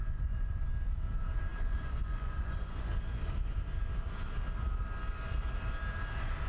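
Jet airliner engines running: a steady whine of several tones that drift slightly in pitch, over a constant low rumble.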